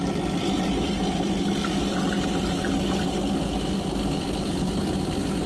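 Milesto EM19-M3 (Elaine M3) dual-boiler espresso machine's pump running with a steady hum, pushing hot water through the group head and double-spout portafilter into two cups to preheat them.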